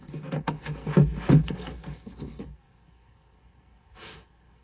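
Handling noise from cleaning the parts of a disassembled folding knife: a quick run of small clicks and rustles as parts and a cleaning patch are handled. Then quiet apart from one short soft rustle near the end.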